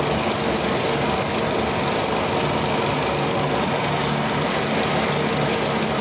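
Graffenstaden 1720 1L vertical turning lathe running under power, its 30 kW drive motor and gearbox giving a steady mechanical hum as the table turns.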